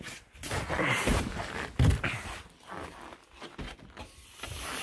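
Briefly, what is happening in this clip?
Boots stepping across a snow-covered wooden deck in an irregular run of thuds and crunches.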